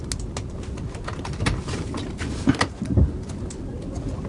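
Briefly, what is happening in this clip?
Sleeved PCIe power cable being handled and its plastic plug pushed into the graphics card's power socket: cable rustle with scattered sharp plastic clicks.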